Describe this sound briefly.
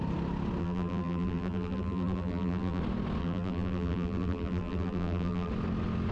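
Go-kart engine running continuously at racing speed, its pitch rising and falling gently as the throttle changes through the lap.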